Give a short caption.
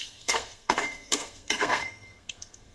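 A metal spoon stirring a tempering of mustard seeds, dal, curry leaves and dried red chilies in hot oil in a small metal kadai.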